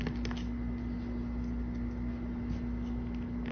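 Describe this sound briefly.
Small plastic Petit Block bricks clicking as they are handled and pressed onto a baseplate.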